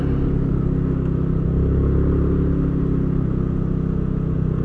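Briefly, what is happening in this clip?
Motorcycle engine running steadily while riding.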